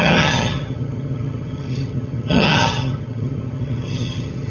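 A man sighing twice, about two seconds apart; each is a breathy exhale that falls in pitch. He is in pain from a mouth burning with chilli extract.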